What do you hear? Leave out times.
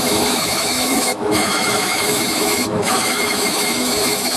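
Turning tool cutting into a spinning mulberry bowl blank on a wood lathe: a steady hissing, scraping cut as shavings fly.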